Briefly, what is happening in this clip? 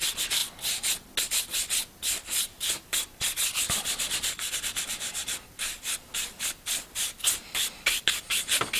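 Stiff bristle brush scrubbing over leather, working mink oil into the finish: rapid back-and-forth strokes, pausing briefly a few times.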